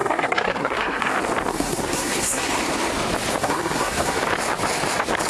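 Wind rushing over the camera microphone during a fast downhill ski run, loud and steady.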